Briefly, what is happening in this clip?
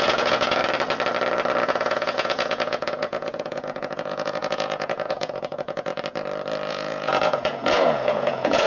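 Yamaha Banshee quad's two-stroke twin engine run hard.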